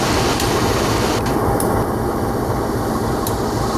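Steady low diesel hum of a passenger train standing at the platform, with a few faint sharp ticks.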